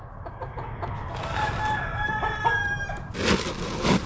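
A rooster crowing once in one long call, starting about a second in, with hens clucking around it. Near the end, a loud gritty crunch as a plastic scoop digs into a bin of grain feed.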